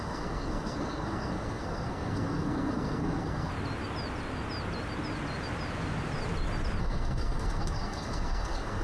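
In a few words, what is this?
wind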